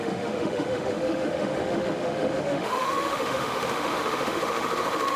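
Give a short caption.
Electric domestic sewing machine stitching a seam in two runs.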